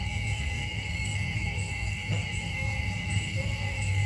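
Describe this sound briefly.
Steady, high-pitched chorus of insects, with a faster pulsing trill layered above it and a low rumble underneath.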